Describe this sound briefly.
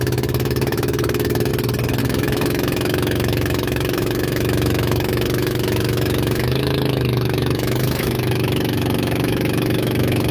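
Outrigger boat's engine running close by.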